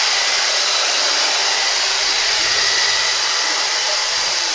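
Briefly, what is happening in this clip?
Electric paddle mixer churning plaster mix in a plastic bucket, its motor running at a steady high speed.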